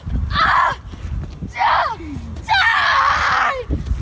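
A boy screaming in three high-pitched shrieks: a short one about half a second in, one near two seconds that slides down in pitch, and a longer one in the second half.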